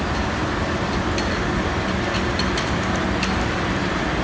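Steady hum and rumble of a Taipei Metro C371 train standing at an underground platform with its doors open. A few light clicks, passengers' footsteps, sound between about a half and three seconds in.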